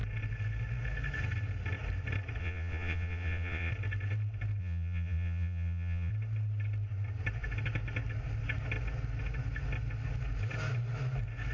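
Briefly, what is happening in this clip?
Dirt-track race car's engine running at a low, steady speed, heard from inside the cockpit.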